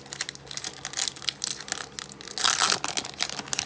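Foil trading-card booster pack being torn open by hand, its wrapper crackling, with one louder, longer rip about three seconds in.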